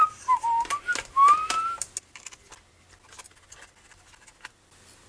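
A person whistling a few wandering notes for about two seconds, the pitch jumping up, dipping and rising again. Small clicks come from a precision screwdriver turning out the screws of a laptop hard drive's circuit board, then it goes quiet.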